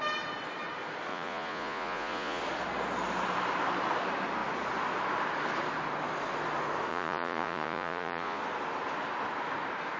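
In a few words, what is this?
traffic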